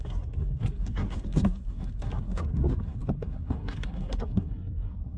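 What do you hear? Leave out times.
Handling sounds as a caught speckled trout is unhooked in a kayak, gripped in a plastic fish grip.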